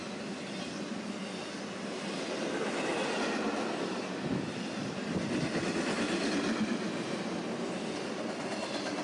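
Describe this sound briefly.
Intermodal freight train cars, trailers on flatcars and double-stack containers, rolling past close by.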